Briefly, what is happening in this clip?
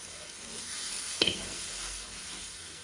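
Thin besan (gram-flour) batter sizzling in hot mustard oil as it is poured into a kadhai and stirred with a silicone spatula; the hiss fades steadily as the batter cools the oil.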